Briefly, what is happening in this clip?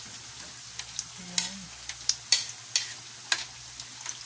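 Kitchen tongs clicking and scraping against a wok as squash fritters are turned in hot oil, over a faint sizzle of frying. The sharp clicks come irregularly.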